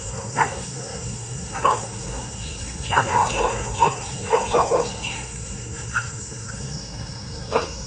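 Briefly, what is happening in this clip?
Stray dogs barking in three runs of quick barks, with single barks in between. These are skittish dogs barking at the people trying to catch them.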